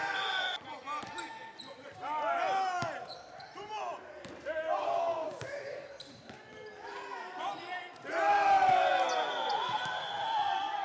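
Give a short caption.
Basketballs bouncing on a hardwood gym floor and sneakers squeaking, heard as many short rising-and-falling squeals between sharp thuds, all echoing in a large gym.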